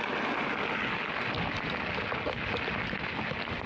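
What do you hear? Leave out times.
Rolling noise of an e-mountain bike's tyres crunching over a rough 4WD track on a climb, with scattered clicks and knocks from the bike rattling over the bumps.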